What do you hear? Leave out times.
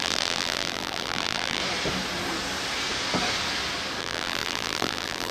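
Steam locomotive venting steam.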